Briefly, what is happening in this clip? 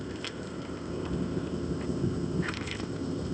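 Scattered sharp clicks of freshwater snail shells knocking together as they are handled and dropped into a wicker basket, over water sloshing and a steady low hum.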